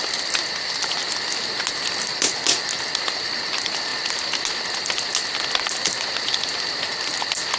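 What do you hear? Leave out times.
Irregular crackling: scattered sharp pops and snaps at uneven intervals over a steady faint hiss, like a crackling fire.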